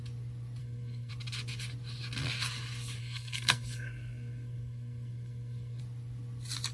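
Paper and sticker sheets being handled: soft rustling and light clicks, with a sharp tick about three and a half seconds in and a short rustle near the end, over a steady low hum.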